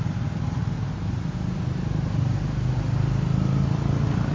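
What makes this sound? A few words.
traffic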